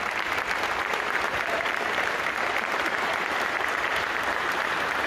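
Congregation applauding with steady, dense clapping.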